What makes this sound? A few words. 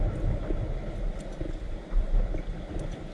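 fish stringer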